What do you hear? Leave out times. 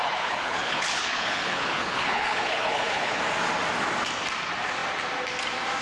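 Ice hockey game play in an arena: a steady wash of rink noise broken by several sharp clacks of sticks and puck, with voices calling out.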